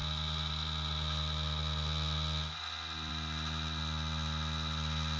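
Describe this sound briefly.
Pen-style tattoo machine with a single-needle cartridge running with a steady electric buzz as it draws lines into practice skin.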